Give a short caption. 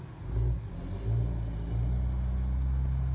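Caterpillar C12 inline-six diesel in a tractor-trailer hauling about 50 tons, roaring as the rig pulls away under load.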